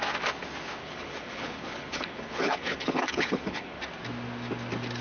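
Light clicks and rattles of a small brushless camera gimbal frame being handled while zip ties are fitted, with a cluster of louder clicks about halfway through. A low steady hum comes in near the end.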